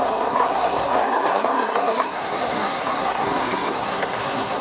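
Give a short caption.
Shopsmith Mark 7 running as a drill press at about 2000 rpm: a steady motor whine as the bit bores angled pocket-screw holes into a wooden board.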